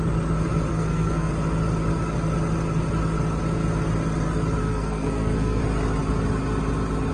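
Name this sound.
truck engine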